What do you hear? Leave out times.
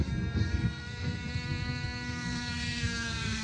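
A SPAD Debonaire 46 RC model airplane's engine running in flight, its pitch rising and falling as the plane passes and turns. Wind rumbles on the microphone underneath.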